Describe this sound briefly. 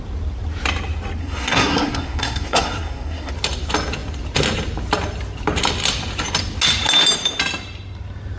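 Irregular clicks, clinks and knocks of hand tools on metal pipe: a wheel-type tube cutter worked around blue aluminium compressed-air pipe, and the cut lengths and fittings handled. A steady low hum runs underneath.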